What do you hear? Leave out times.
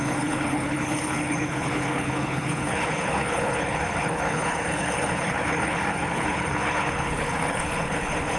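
Airbus A400M Atlas turboprop transport running on the ground: a loud, steady engine and propeller noise with a constant low hum and a faint high whine, its tone shifting abruptly a few times.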